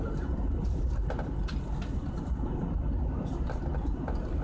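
Airliner cabin noise while taxiing after landing: a steady, loud low rumble from the jet engines and the wheels rolling on the concrete taxiway, with a few faint knocks.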